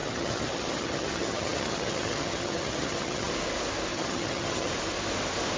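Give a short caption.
Steady rush of wind and churning wake water behind a moving tour boat.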